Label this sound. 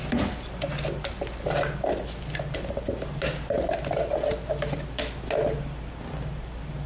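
spatula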